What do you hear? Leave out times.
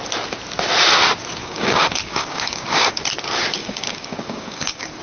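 Hands squishing, pulling and tearing pink glitter slime: sharp clicks scattered throughout, with a few stretches of rustling and crinkling.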